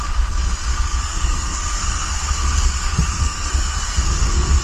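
Waterfall water rushing over a natural rock slide and across the microphone as a person slides down through it. It is a loud, steady rush with a heavy low rumble of water buffeting the mic.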